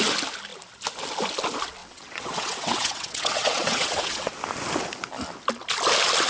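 Hooked silver (coho) salmon thrashing at the water's surface, splashing in irregular bursts.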